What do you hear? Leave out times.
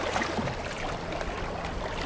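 Shallow sea water lapping and trickling among rocks along the shore, a soft uneven wash dotted with small splashes.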